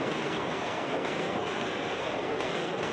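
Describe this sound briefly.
Japanese level-crossing alarm ringing in rapid, even strokes.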